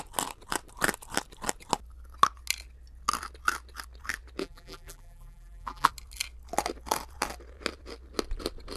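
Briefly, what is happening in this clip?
Close-miked biting and chewing of a hard white chalky chunk: dense, continuous crunching and grinding.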